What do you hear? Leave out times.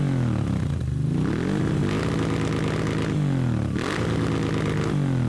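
Moto Guzzi V9 Bobber Sport's air-cooled transverse 90-degree V-twin, revved repeatedly while standing.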